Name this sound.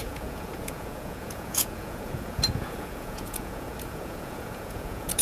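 lock pick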